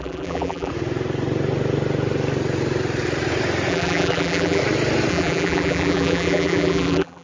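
Motorcycle running on the road, heard from the pillion seat with wind and road noise; it grows louder about half a second in, holds steady, then cuts off suddenly near the end.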